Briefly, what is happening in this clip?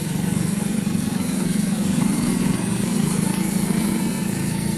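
An engine running steadily at idle, an even low hum with a fine rapid flutter and no change in speed.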